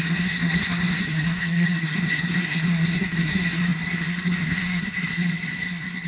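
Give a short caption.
Steam and water venting from a Wilesco D20 toy steam engine's boiler through a thin silicone tube into a plastic bottle.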